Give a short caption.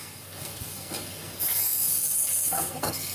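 Metal-bottle factory machinery: steady clatter and metal clinking.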